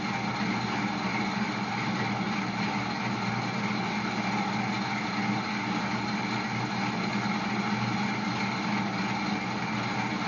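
Small test rig with an electric motor driving a gear, running steadily: an even mechanical hum with several constant tones, unchanging throughout.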